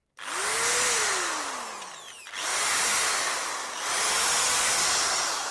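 XU1 500W 13mm hammer drill running free, loud, squeezed up to speed about three times in a row: the motor whine climbs, then sags and falls as the trigger eases off before the next run.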